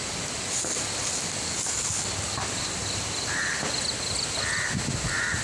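A crow cawing: three short caws in the second half. The clicks and rubs of a handheld phone being moved sound around them.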